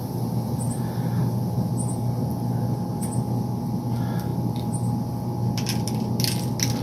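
Steady low background hum, with a few faint light ticks late on as pepper seeds drop onto a paper plate.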